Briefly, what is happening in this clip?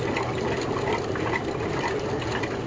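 A small machine running steadily, with a fine, fast rattle throughout.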